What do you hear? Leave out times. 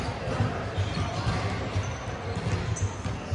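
Volleyballs being hit and bouncing on a wooden sports-hall floor during warm-up: many irregular slaps and thuds, with players' voices chattering in the background of a large indoor hall.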